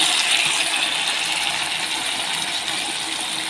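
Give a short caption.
Capsicum and onion sizzling in hot oil in a frying pan.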